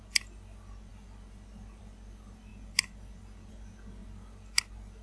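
Three sharp clicks of a computer mouse button as fonts are picked from a list, spaced a couple of seconds apart, over a low steady hum.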